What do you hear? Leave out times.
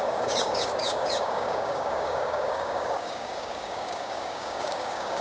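LGB battery-powered Corpet-Louvet model locomotives running with their coaches and wagons on garden track: a steady whir of motors and gears, with wheels clicking over the rail joints.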